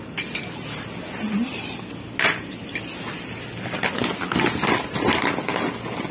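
A sharp click about two seconds in, then plastic packaging rustling and crinkling in quick irregular crackles as it is handled.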